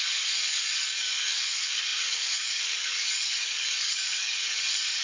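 Evolution EVOMAG42 magnetic drill running, its annular cutter boring a hole through a steel plate: a steady, even whirring hiss.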